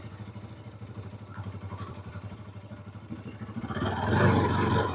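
Motorcycle engine running at low speed as the bike is ridden along a dirt track, an even rapid pulsing that gets louder about four seconds in.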